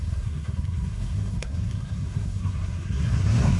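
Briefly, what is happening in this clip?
BMW R1250GS Adventure's boxer-twin engine running at low revs as the bike moves slowly over dirt.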